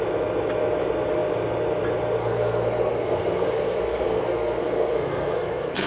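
Steady hum and hiss of a running stick (arc) welding machine, with one sharp click about five and a half seconds in, after which the sound fades away.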